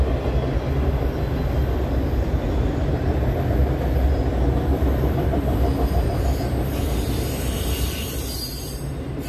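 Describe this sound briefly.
Loaded freight train of autorack cars rolling past at close range: a steady rumble of steel wheels on the rails.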